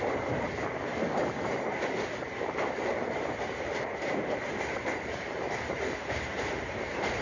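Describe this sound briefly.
Zakariya Express passenger coach running across a steel truss railway bridge: a steady loud rumble and clatter of wheels on rail, with a thin high whine of wheel squeal held throughout.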